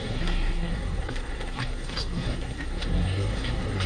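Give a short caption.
A car driving slowly on a gravel lane, heard from inside the cabin: a steady low rumble from the engine and tyres, with scattered clicks and knocks.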